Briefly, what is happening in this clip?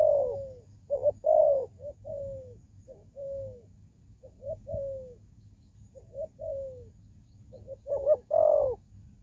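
Spotted dove cooing.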